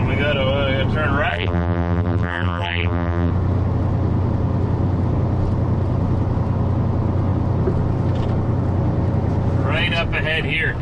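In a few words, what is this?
truck engine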